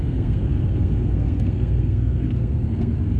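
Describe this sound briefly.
ATR-42 twin-turboprop airliner heard from inside the cabin on its takeoff roll. There is a steady, loud drone and rumble from the engines, propellers and runway.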